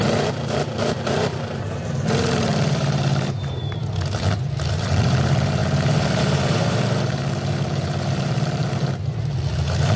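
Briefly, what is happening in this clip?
Engines of demolition derby pickup trucks revving hard again and again, several at once, the pitch climbing and falling with each push.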